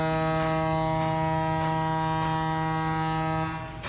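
A long, steady horn blast held at one pitch, cutting off near the end.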